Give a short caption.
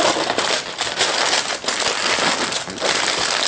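Aluminium foil crinkling as it is folded and pressed tight by hand around a wrapped pad, a dense run of sharp crackles.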